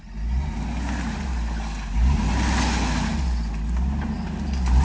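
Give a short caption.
A 6-litre SUV engine revving hard and unevenly as the vehicle rocks back and forth to get out of mud, its tyres spinning for grip.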